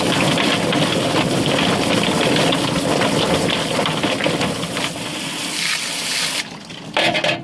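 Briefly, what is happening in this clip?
Drum-style chicken plucker running with a scalded bird tumbling against its rubber fingers.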